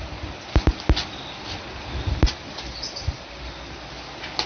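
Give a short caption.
Handling and movement noise close to a phone microphone: scattered clicks, knocks and rustles.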